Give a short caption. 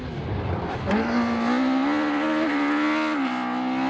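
Rally cars, among them a Mercedes 190 and a Ford Escort Mk2, passing flat out one after another on a loose gravel stage. Each engine revs hard, its pitch climbing and dropping with gear changes and throttle lifts.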